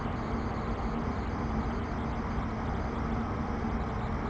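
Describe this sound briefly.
Steady background room noise with a faint low hum, unchanging throughout.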